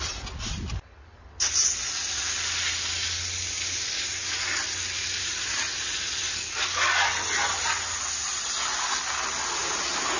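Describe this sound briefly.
Hand-held trigger sprayer wand spraying onto engine parts and bare car body metal: a hissing spray over a rapid ticking and a low hum.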